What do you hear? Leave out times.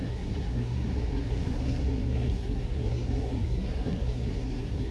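Steady low mechanical hum and rumble from the machinery at a gem-mining sluice, where a motor keeps water running through the flume.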